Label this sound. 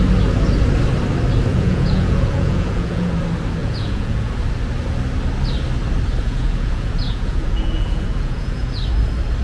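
car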